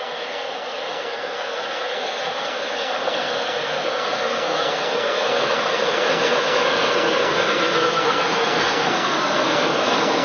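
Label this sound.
steam train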